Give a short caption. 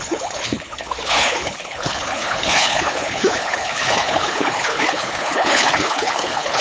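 Tilapia crowding in a floating net cage and thrashing at the water surface as feed pellets are thrown in: a steady churning splash with many scattered sharper splashes.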